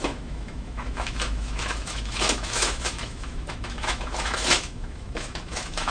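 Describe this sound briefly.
Wrapping crinkling and rustling in irregular bursts as items are unwrapped and handled.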